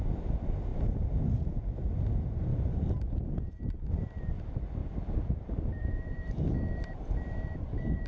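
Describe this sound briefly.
Wind buffeting the camera microphone in flight, a constant low rumble.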